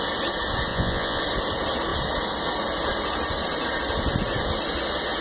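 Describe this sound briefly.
A steady hiss, with a few faint low thumps.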